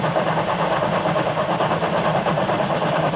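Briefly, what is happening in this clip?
Queensland Rail C17 class steam locomotive working toward and past the microphone with its train of wagons. The running noise and steam hiss grow steadily louder as it approaches.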